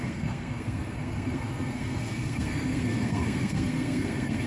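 Passenger coaches of a train rolling past: a steady low rumble of wheels on rails, with a few short knocks.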